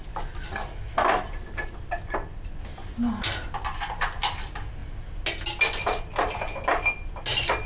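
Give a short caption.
Small hard toiletry items and metal tweezers clicking and rattling as they are rummaged through on a bathroom shelf.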